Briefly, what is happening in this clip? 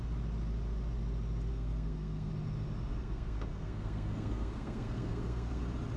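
1987 Toyota Land Cruiser BJ73's 13B-T four-cylinder turbo-diesel running under way.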